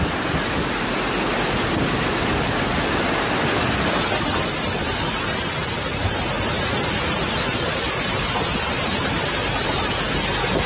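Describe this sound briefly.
Typhoon wind and heavy rain: a steady rushing storm noise.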